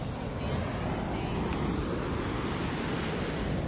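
Big ocean surf breaking on a rocky shoreline, a steady wash of noise, with wind rumbling on the microphone.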